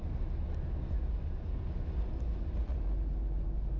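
Steady low rumble of a Jeep Cherokee XJ's engine and tyres on a snow-covered road, heard from inside the cab.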